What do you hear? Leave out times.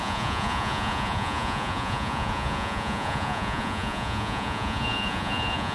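Boeing 747-8F freighter taxiing, its four GEnx jet engines giving a steady low rumble.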